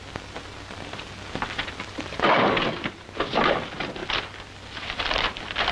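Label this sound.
firewood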